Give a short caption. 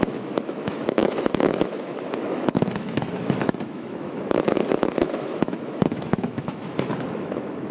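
Fireworks display.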